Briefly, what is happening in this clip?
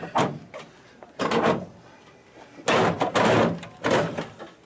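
An equipment box being pulled and slid out of a shelf: a run of scrapes and knocks.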